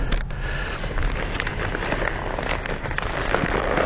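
Grease-soaked butcher paper rustling and crinkling softly as it is peeled open from around a wrapped brisket.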